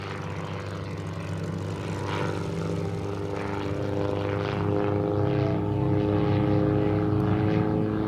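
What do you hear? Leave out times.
Seven-cylinder 800cc radial engine (VM R7-800) of a giant-scale RC Stearman PT-17 biplane running in flight, its pitch shifting through the manoeuvres.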